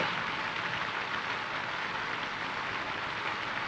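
Steady, faint hiss of an old optical film soundtrack, even and unchanging.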